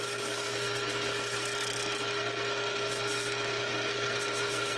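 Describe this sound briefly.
Small lathe running steadily, a constant hum with several steady tones, while a hand-held turning tool scrapes the spinning wooden wheel blank to round the top of the tire.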